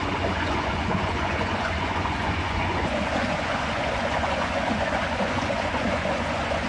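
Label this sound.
stream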